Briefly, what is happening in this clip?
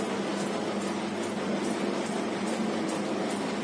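Spiral dough mixer running: a steady motor-and-drive hum with a faint, regular light ticking.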